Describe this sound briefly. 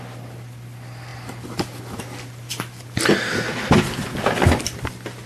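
Handling noises.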